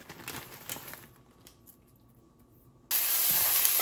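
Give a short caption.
Kale and mushrooms sizzling in a hot sauté pan as they are stirred with a wooden spoon, with two sharp knocks of the spoon on the pan.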